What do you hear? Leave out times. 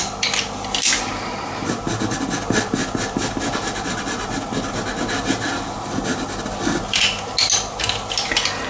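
Pastel pencil scratching and rubbing over pastel paper in short strokes, faint.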